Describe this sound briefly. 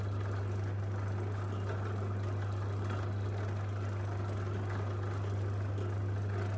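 Electric motor running at a constant speed: a steady low hum with fainter higher tones over a light mechanical rush.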